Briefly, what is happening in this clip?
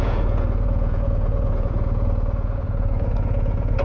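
BMW R 1250 GS Rallye's boxer-twin engine running steadily at low speed while the bike is ridden slowly over rough grass, with scattered short knocks.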